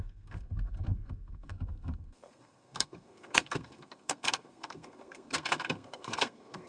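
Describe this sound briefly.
Plastic dashboard trim of a Mercedes-Benz W212 E-Class being pried and pulled off by hand: a series of sharp clicks and knocks as the trim clips let go and the panels are handled.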